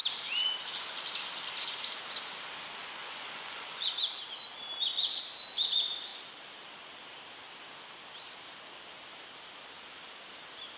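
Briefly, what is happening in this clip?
Blue-and-white flycatcher singing: repeated phrases of clear, fast whistled notes.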